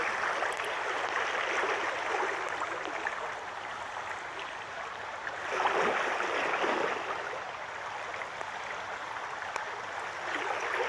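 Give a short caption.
Small stream running high and fast with muddy floodwater.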